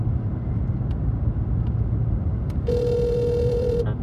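Phone ringback tone played through a phone's speaker. A low rumble fills about the first three seconds, then one steady ring tone sounds near the end and cuts off as the call is answered by voicemail.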